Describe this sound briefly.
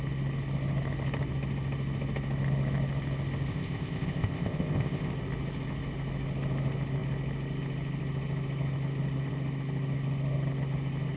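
Robinson R44 Raven II helicopter heard inside the cabin: its Lycoming IO-540 six-cylinder engine and main rotor running with a steady, even drone.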